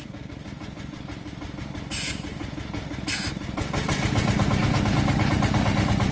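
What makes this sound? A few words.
truck engine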